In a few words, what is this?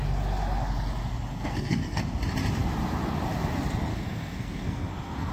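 traffic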